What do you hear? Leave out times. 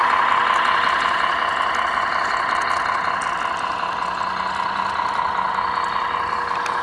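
Radio-controlled Peterbilt logging truck model driving.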